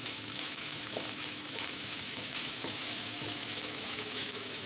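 Chopped onions, green chilies and ginger-garlic paste sizzling in coconut oil in a non-stick kadai, with a wooden spatula stirring and scraping through them. A steady frying hiss with scattered small clicks of the spatula.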